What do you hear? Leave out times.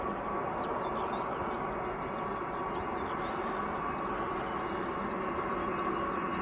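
B-52H Stratofortress's eight TF33 turbofan jet engines at takeoff power.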